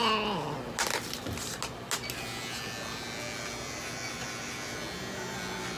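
A few sharp clicks and a short falling pitched sound, then a small electric pet clipper running with a steady low hum while it trims a long-haired cat's fur.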